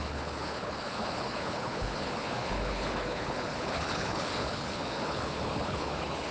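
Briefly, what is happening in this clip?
Sea waves breaking and washing up a shingle beach.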